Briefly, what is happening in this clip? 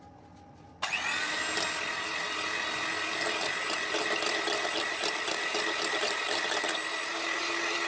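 A light knock.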